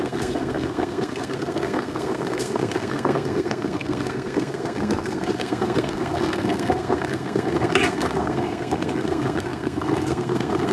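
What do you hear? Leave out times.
Pieces of marinated pork cooking in a hot pot, a steady sizzling and bubbling with scattered small pops.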